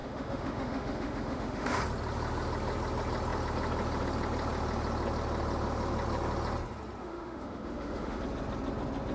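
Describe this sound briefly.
Scania P93HL truck's nine-litre six-cylinder diesel running steadily while its loader crane is worked, the engine note shifting a couple of times.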